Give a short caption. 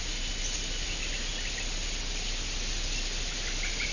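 Tropical forest ambience: a steady high insect buzz.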